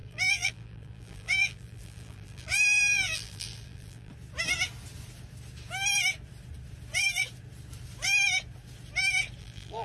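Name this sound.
goat kid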